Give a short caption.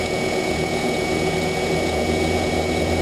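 Onboard sound of a T-Rex 500 electric RC helicopter in flight.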